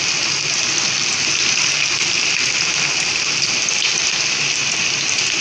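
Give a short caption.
Potato-and-semolina fingers deep-frying in hot coconut oil in a frying pan on high flame: a steady sizzling hiss with scattered crackles and pops, starting as the first piece goes in and growing a little louder as more are added.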